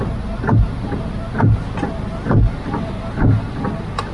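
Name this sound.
car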